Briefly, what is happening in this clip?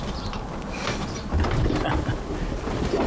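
Footsteps on a dirt and gravel lot.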